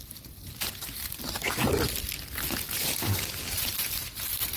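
Dry leaves and twigs of forest undergrowth rustling and crackling up close, with one louder thump about one and a half seconds in.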